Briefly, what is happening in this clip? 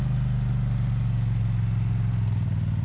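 Side-by-side UTV engines running under load as they climb a steep, rutted dirt trail.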